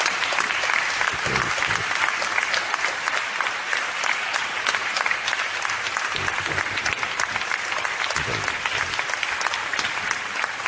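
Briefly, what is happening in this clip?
Large audience applauding in a hall.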